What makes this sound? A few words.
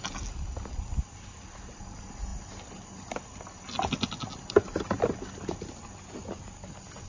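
goat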